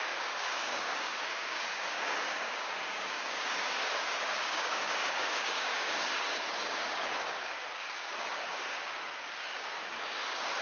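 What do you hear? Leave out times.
Sea waves washing.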